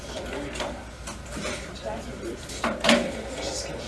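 Classroom room sound: a low, indistinct murmur of voices with a few faint clicks, and one sharper knock about three seconds in.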